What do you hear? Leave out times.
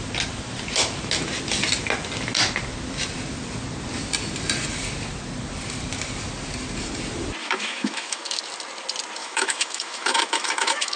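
Plastic-roadbed HO-scale model railway track sections clicking and clattering as they are handled and snapped together, in scattered sharp clicks.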